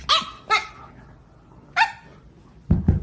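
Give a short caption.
French bulldog puppy giving a string of short, high-pitched barks in quick groups, each bark falling in pitch.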